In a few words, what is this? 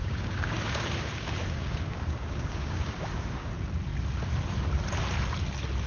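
lake waves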